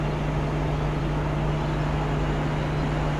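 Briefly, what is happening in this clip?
X'trapolis 100 electric train approaching on curved track.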